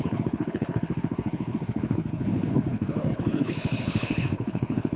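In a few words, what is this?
motorcycle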